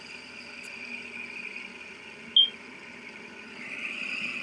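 Fidget spinner whirring on its bearing as it spins on a wooden table, a steady high whir that swells slightly near the end. One short, sharp high chirp about halfway through.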